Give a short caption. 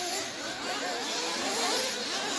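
Several 1/8-scale nitro buggies' small two-stroke glow engines revving as they race, the overlapping engine notes climbing and falling over and over.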